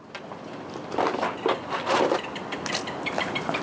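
Rummaging among small loose items: irregular clicks, taps and rustling as things are picked up and moved about, growing louder about a second in.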